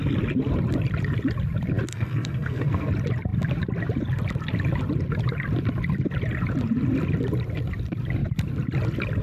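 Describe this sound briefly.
Underwater water noise: steady sloshing and gurgling of water around a camera filming on a shallow reef.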